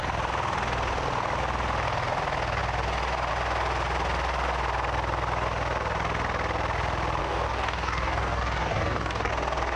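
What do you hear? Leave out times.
Bell Boeing V-22 Osprey tilt-rotor in helicopter mode, its two big proprotors and turboshaft engines running with a loud steady roar and a low rotor beat.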